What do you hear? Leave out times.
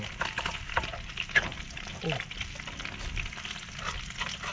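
Food frying in hot oil in a pan, with a steady sizzle and many small irregular crackles and spatters.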